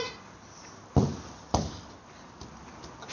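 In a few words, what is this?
football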